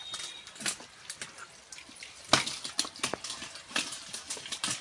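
Wet slaps and thuds at irregular intervals, about a second apart, as live fish are grabbed out of the mud and dropped into boxes.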